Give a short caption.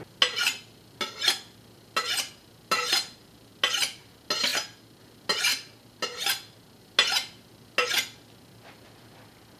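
About a dozen quick scraping strokes of steel on steel: a chef's knife being honed on a honing steel, some strokes coming in quick pairs.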